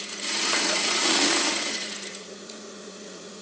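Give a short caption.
Sewing machine stitching in short runs.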